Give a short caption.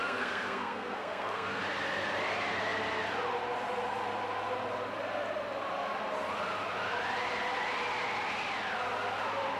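A siren wailing, its pitch rising and falling in slow, uneven sweeps several times.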